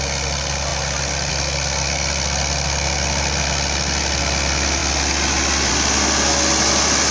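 A diesel farm tractor's engine runs steadily under heavy load as it pulls a loaded trailer, growing slightly louder near the end.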